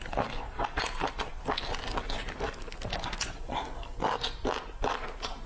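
Close-miked eating of pan-fried stuffed flatbread: irregular crisp bites and chewing crunches, several a second.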